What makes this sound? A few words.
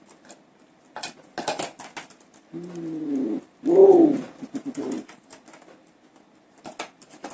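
pigeon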